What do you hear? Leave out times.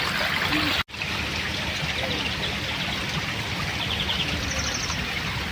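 Water running and trickling steadily, as from a small garden stream or rock waterfall, broken by two short cuts.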